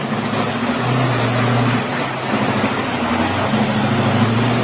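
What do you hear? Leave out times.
An off-road crawler's engine revving up and down unevenly at low speed, over the steady rush of creek water.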